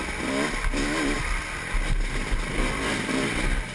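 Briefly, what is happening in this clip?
Dirt bike engine revving up and down over and over while riding a rough trail, with rattling from the bike and wind rumble on the helmet-camera microphone.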